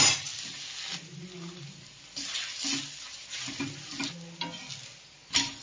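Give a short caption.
A paratha frying on an iron tawa, a steel spatula clinking and scraping against the pan as it is pressed and turned, with a sizzle.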